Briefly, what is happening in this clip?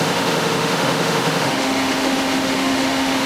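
Newspaper printing press and its delivery conveyor running: a steady, loud mechanical drone with held hum tones.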